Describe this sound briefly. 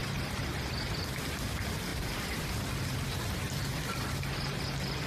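Rain falling steadily, with scattered individual drops landing close by.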